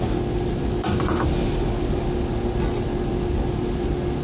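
A few light clicks and taps of a serving utensil against a glass baking dish and metal pan as cooked rice is scooped across, the sharpest about a second in and two more near the end, over a faint steady hum.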